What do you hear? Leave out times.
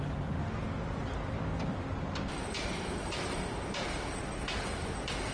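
Steady city street traffic noise.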